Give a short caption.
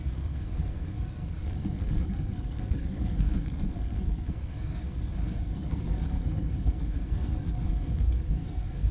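Drift trike coasting downhill on a wet asphalt road.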